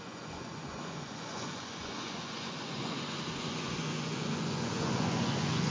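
A fast motorboat's engines running at speed, a steady low hum with a rushing wash over it that grows louder as the boat closes in, loudest near the end as it passes close by.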